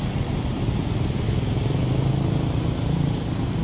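Road traffic: a steady low rumble of passing vehicles, with an engine hum that swells about two seconds in.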